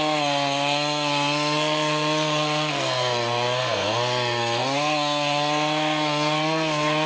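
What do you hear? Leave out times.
Stihl chainsaw cross-cutting a thick tree trunk at full throttle. Its pitch dips briefly several times as the chain bogs down in the wood.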